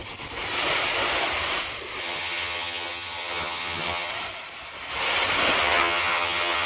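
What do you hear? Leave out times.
Steady rushing roar of a tall waterfall crashing down, heard close in its spray.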